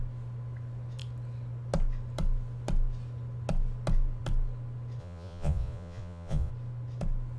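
About a dozen irregular clicks, one or two a second, as a search query is typed letter by letter, many with a soft low thump underneath, over a steady low electrical hum.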